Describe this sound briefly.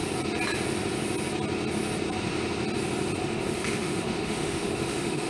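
Airbrush spraying paint in short bursts, its high air hiss stopping and starting over a steady rougher running noise, with three faint clicks.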